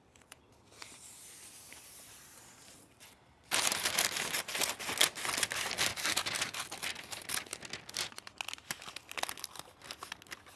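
Brown kraft masking paper crinkling and rustling as it is unrolled and handled, a dense crackle starting about three and a half seconds in, with a fainter steady rasp before it.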